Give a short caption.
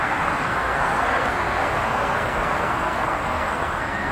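Steady, even outdoor background noise: a continuous rushing hiss with nothing standing out from it.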